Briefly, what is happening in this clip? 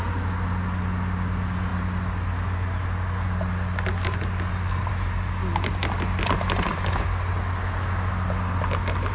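A steady low engine drone, with road vehicles passing over the grade crossing.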